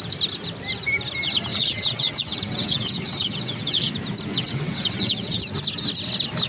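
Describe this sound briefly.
A crowd of young chicks peeping nonstop: a dense chorus of short, high, falling cheeps.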